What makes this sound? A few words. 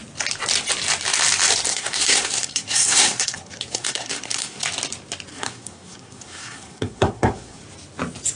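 pack wrapper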